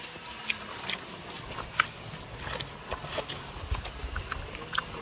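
An animal eating: soft, irregular crunching and clicking, a few small clicks a second.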